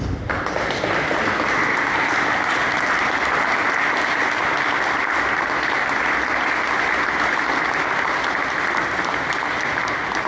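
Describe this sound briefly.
Church congregation applauding.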